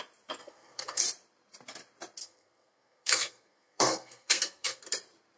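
Pan and wooden spatula clattering as fried shallots, tomato and dried chillies are tipped and scraped into a steel mixer jar: a string of sharp clacks and knocks, with a quick run of the loudest ones in the second half.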